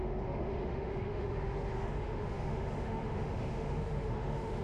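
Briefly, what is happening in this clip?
Singapore MRT train running through a tunnel, heard from inside the car: a steady, even noise of wheels on rails and traction motors, with a low hum underneath.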